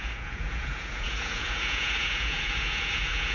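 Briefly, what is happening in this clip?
Wind rushing over a GoPro's microphone in paragliding flight.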